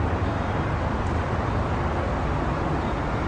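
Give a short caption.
Steady low rumbling outdoor background noise, even throughout, with no distinct events.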